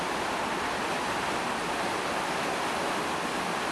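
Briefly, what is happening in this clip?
A river in spate after heavy rain, brown floodwater rushing through the arches of a stone bridge and churning white around its piers: a loud, steady roar of water.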